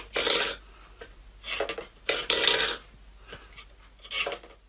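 A cat's paw scraping and rattling a stainless steel food bowl across a wooden floor, in several short scrapes.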